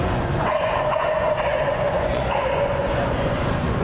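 A dog barking while it runs an agility course, over a steady tone and a low rumble from the arena.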